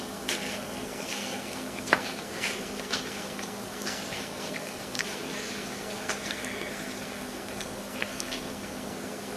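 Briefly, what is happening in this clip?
Close-miked chewing and wet mouth sounds of a person eating soft food.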